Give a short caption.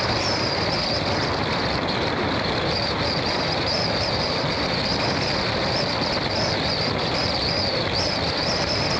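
Steady road and wind noise from a car driving at speed, with a high, wavering insect chorus from the roadside trees over it.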